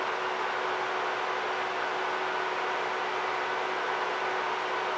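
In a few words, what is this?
hiss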